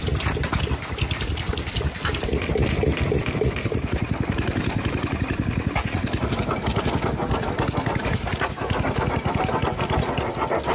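Antique single-cylinder stationary gas engines running, a rapid even chugging of firing strokes with several engines going at once.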